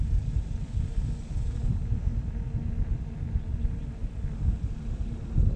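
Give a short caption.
Wind buffeting the microphone over the rumble of a mountain bike's tyres rolling on a concrete path.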